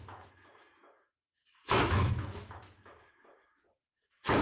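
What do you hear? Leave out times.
Bare-fist lead-hand jabs (kizami zuki) striking a padded wooden makiwara post.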